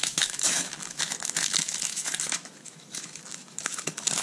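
Foil wrapper of a Pokémon trading-card booster pack being torn open and crinkled by hand. It crackles densely for the first two and a half seconds, goes quieter, then crackles again near the end.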